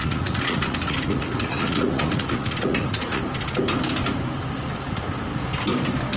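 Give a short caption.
Chain lever hoist being ratcheted as its handle is pumped back and forth to tension a tie-down chain: rapid, irregular clicking of the pawl that keeps up throughout.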